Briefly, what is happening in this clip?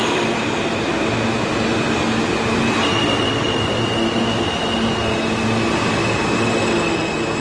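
New York City subway train of stainless R160-type cars rolling into an underground station and braking, getting louder as it comes alongside.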